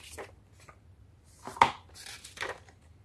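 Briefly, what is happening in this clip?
Paper rustling and crinkling as a paper envelope is opened and the folded paper manual and leaflets inside are pulled out and unfolded: quiet, in short irregular spells.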